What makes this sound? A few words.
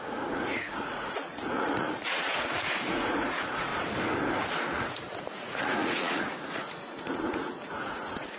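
skis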